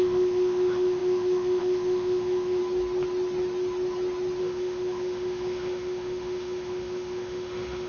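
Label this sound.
singing bowl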